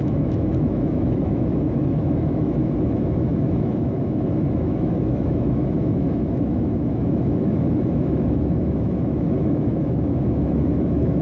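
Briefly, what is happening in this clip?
Steady cabin noise of a Boeing 737-700 in the climb after takeoff, heard from a seat over the wing: the CFM56-7B turbofans' low, even rumble mixed with the rush of air over the fuselage.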